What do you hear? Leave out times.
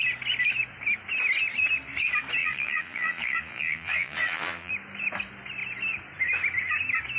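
A crowd of Pekin ducklings peeping without pause, many short high chirps overlapping, over a low steady hum.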